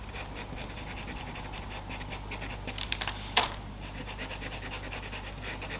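Faber-Castell Pitt pastel pencil scratching across Pastelmat paper in rapid short strokes, laying down fur, with a sharper click just before three and a half seconds in.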